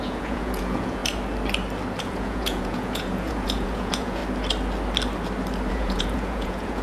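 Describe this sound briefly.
Eating by hand: fingers mixing rice and chicken curry on a plate, and chewing. Many small, sharp clicks are scattered throughout, over a steady low hum.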